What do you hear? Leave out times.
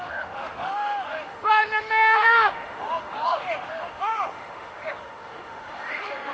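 Lacrosse players and coaches shouting calls across the field.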